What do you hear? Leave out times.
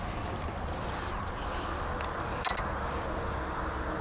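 Landing a bass by hand in a small boat.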